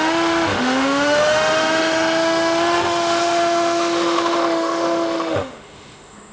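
Toyota GR Supra doing a burnout: the engine revs up, dips for a moment about half a second in, then is held at steady high revs with the rear tyres spinning and squealing. The engine drops away near the end.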